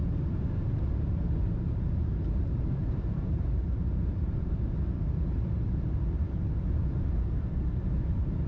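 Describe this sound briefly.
Boeing 777-300ER's GE90 engines spooling up to takeoff thrust, heard from inside the cabin.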